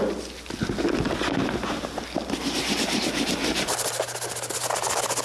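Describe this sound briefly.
Gloved hand rubbing leather conditioner into a cowboy boot's leather upper.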